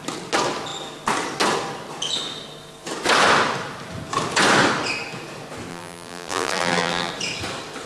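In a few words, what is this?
squash ball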